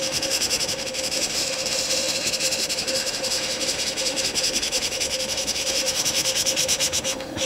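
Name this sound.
marker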